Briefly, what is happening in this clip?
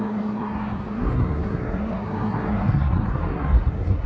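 A steady mechanical drone held at one pitch.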